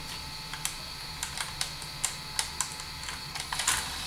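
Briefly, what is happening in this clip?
Opened DVD player's disc mechanism clicking irregularly after being started with play pressed: about a dozen light clicks.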